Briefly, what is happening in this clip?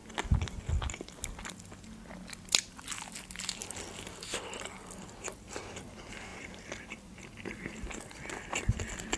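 Close-miked eating of a KFC fried chicken drumstick: crisp crunches and sharp clicks of the breaded coating being bitten, with wet chewing between, irregular throughout.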